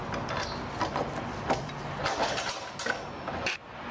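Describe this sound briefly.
Steel roller chain of a garage door opener clicking and rattling against the metal sprocket and rail as it is fitted by hand, many irregular clinks.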